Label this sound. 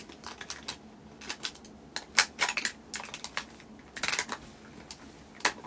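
handling noise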